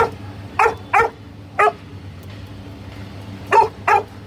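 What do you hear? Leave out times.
A dog barking: about ten short, sharp, fairly high barks in uneven bursts of two or three.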